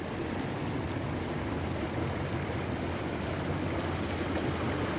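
A motorboat's engine running steadily under way, with a constant rush of wind and water.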